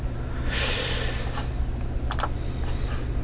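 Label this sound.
mouse clicks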